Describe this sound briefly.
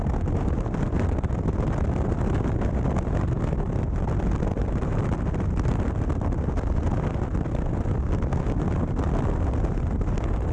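Steady rush of wind buffeting the microphone, mixed with the running V-twin engine and tyre noise of a Harley-Davidson Ultra Limited cruising at highway speed.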